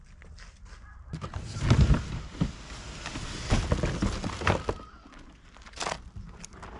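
Cardboard packaging being handled and pulled open: rustling and scraping with a dull thump about two seconds in, then a few sharp clicks near the end.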